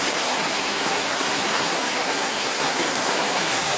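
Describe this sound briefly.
Shallow rocky mountain stream rushing and splashing over boulders in small rapids, a steady, unbroken sound of running water.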